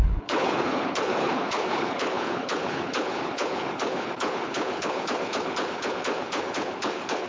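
Semi-automatic pistol fired in a long, rapid string of shots, about three to four a second, each crack echoing in an indoor range. The string starts about half a second in, after a low rumble.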